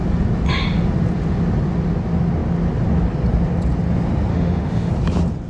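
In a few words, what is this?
wind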